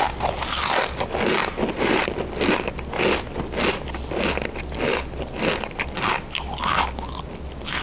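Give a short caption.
Pringles potato crisps bitten and chewed close to the microphone.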